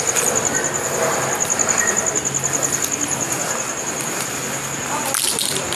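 An insect trilling steadily in a high, rapidly pulsing tone, with a few sharp clicks a little after five seconds in.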